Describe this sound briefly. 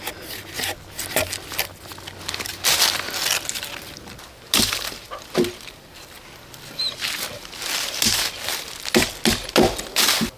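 Scattered knocks and snaps of a knife working wood and dry sticks being handled.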